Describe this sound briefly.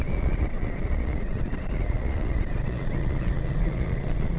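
Motorcycle engine running while riding, with air rushing past the microphone.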